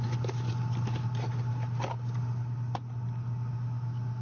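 A steady low machinery hum with a faint steady whine above it, and scattered light clicks and knocks of parts and tools being handled in an HVAC unit's electrical panel.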